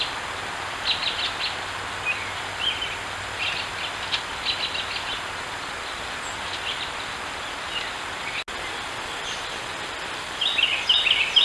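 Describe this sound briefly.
Wild birds chirping and calling now and then over a steady outdoor hiss.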